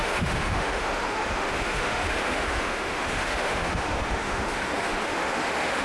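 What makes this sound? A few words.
ambient noise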